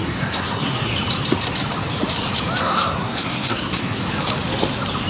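Birds chirping and calling, a quick scatter of short, sharp high-pitched notes over steady outdoor background noise.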